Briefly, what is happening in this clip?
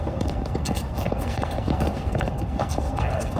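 Tennis ball struck by rackets and bouncing on a hard court during a doubles point.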